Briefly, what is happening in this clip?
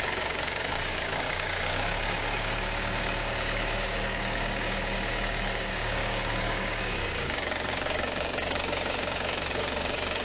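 Swaraj Mazda truck diesel engine running steadily with its rocker cover off, the exposed rocker arms and valves clicking and clattering over the engine's knock.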